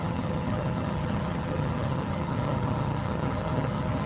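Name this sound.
motor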